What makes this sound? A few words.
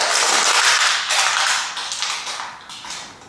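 baking paper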